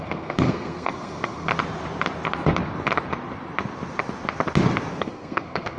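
Fireworks display going off: a rapid, irregular string of sharp pops and crackles, with about four louder bangs spread through.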